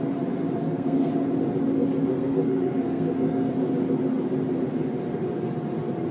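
Unexplained low droning hum heard in the sky, a steady sound with a few held tones over a hiss: one of the 'strange sky sounds' that its uploader presents as the apocalyptic trumpet (sangkakala).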